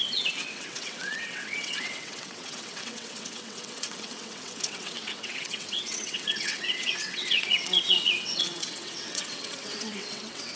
Soundscapes > Nature
Ant Hill recorded with a Røde NTG5.